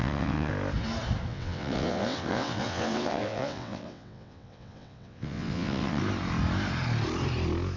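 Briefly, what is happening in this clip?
Off-road motorcycle engines revving, rising and falling in pitch over and over as the throttle is worked.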